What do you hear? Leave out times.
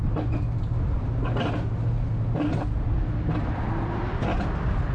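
Alpine coaster sled rolling along its steel rails.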